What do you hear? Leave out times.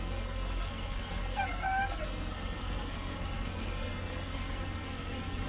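Semi truck's diesel engine running steadily, a low hum heard from inside the cab.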